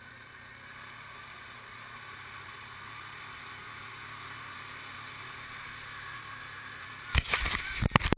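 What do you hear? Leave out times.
Quad ATV engine running steadily while riding.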